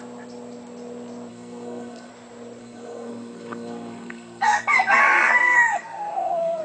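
A rooster crows once, loudly, about four and a half seconds in: a cock-a-doodle-doo of about two seconds that ends on a falling note.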